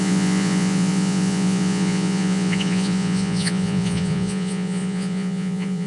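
Steady low electrical hum with a stack of faint overtones, typical of mains hum in a recording or sound system; a few faint small clicks about three seconds in.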